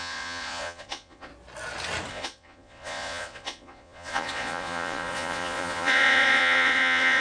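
1957 Santa Fe war bonnet model diesel locomotive's built-in electric horn, which he calls its whistle. It sounds steady and buzzy, starting suddenly about six seconds in and holding to the end. Before it come scattered clicks and short faint tones as the train is started up.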